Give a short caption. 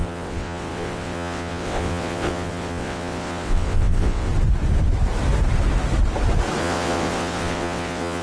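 Wind and ocean waves rushing around a sailing yacht under way in choppy open sea.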